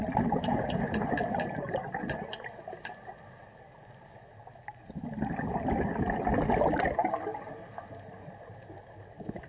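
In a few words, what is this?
scuba bubbles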